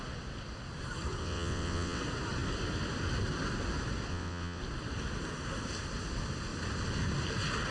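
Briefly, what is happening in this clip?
Small Gulf of Mexico waves breaking and washing up a sand beach, with wind buffeting the microphone.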